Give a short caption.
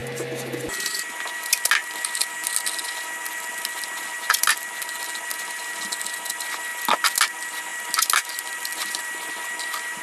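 Scattered light clicks, taps and metal clinks of tools and parts being handled at a workbench, over a faint steady high hum.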